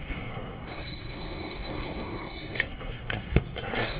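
Small piezo buzzer driven by an Arduino sounding a steady, high-pitched alarm tone, triggered by a PIR motion sensor detecting movement. The tone comes in about a second in, cuts off a little before three seconds, and starts again at the end.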